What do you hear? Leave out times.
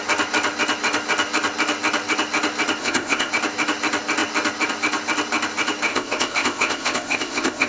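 Watchmaker's lathe spinning a stainless watch case against an abrasive sanding drum: a steady grinding rub with a fast, regular pulse, refinishing the case's grain.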